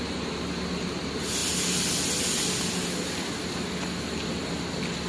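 Bus idling with a steady hum, and a burst of pneumatic air hiss about one and a half seconds in that lasts about a second and a half.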